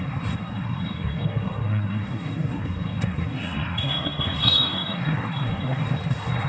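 Steady low rumble of road traffic, with a brief faint high-pitched tone about three and a half to four and a half seconds in.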